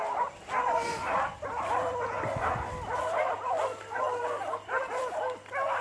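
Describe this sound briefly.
A pack of beagles baying on a rabbit's track, many hound voices overlapping without a break. This is the pack giving tongue as it runs the scent.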